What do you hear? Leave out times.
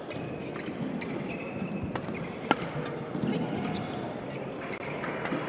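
Badminton rally: sharp racket strikes on the shuttlecock.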